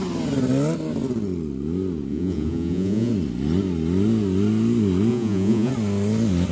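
Sport motorcycle engine revving up and down in quick throttle pulses, rising and falling about every half second, as the rider works the throttle to hold the bike up on its back wheel in a wheelie.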